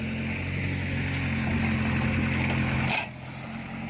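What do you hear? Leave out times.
Small tracked excavator's diesel engine running steadily, its pitch and load shifting as it digs the flooded paddy, with scattered knocks over it.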